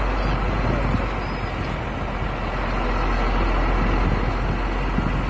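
Steady road and engine noise of a moving vehicle, heard from inside it: a continuous deep rumble under an even rushing noise, with no distinct events.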